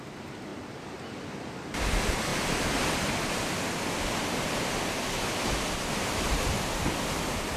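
Heavy surf breaking on rocks, with wind gusting on the microphone. It starts abruptly about one and a half seconds in, after a quieter open-air background.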